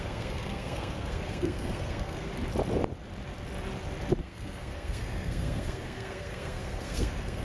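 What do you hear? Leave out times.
Wind buffeting the microphone of a camera on a moving bicycle, a heavy, uneven low rumble, with a few brief knocks as the bike rides over the trail.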